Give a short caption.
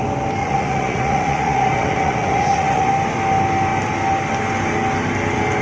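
Preet 987 combine harvester running under way.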